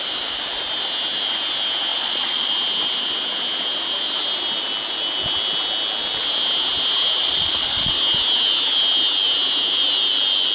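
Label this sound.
cicada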